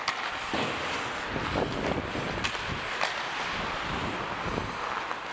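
Hockey skate blades scraping and carving on the ice as the wearer skates hard, with a few sharp clacks of sticks and puck.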